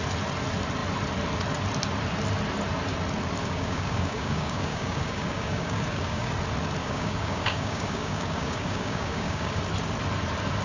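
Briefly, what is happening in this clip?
Cola-and-soy braising liquid boiling hard around pork ribs in a wok, a steady bubbling hiss over a low steady rumble.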